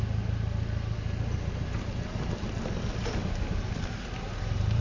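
Tube-frame trial 4x4 buggy's engine running steadily at low revs as it crawls up a steep dirt bank, swelling a little near the end.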